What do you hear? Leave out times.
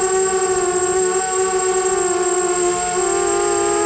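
Brushless motors and propellers of a 250-size FPV racing quadcopter, heard from its onboard camera.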